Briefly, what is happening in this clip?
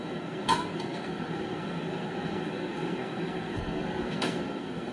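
Stainless-steel pots and lids clinking.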